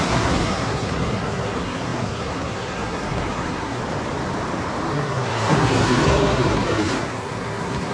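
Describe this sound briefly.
Strong ocean surf.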